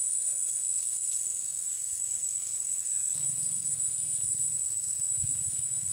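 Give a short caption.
Insects chirring in a steady high-pitched drone that pulses at times.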